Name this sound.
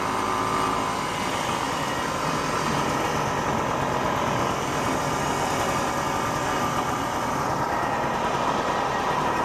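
snowmobile engine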